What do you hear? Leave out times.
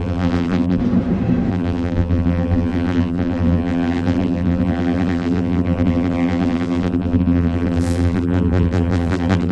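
Double-stack container train's well cars rolling past close by: a steady loud rumble of steel wheels on rail, with repeated clicks and clacks from the trucks.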